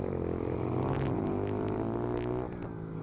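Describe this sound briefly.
Small single-cylinder four-stroke pit bike engine with an FMF exhaust, heard from on board as it is ridden around a dirt track. It revs up and eases off again and again.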